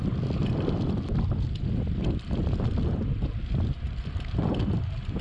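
Wind buffeting a chest-mounted action camera's microphone while riding a bicycle: a loud, low rumble that swells and dips unevenly.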